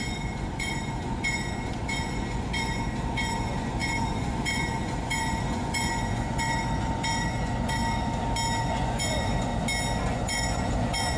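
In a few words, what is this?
locomotive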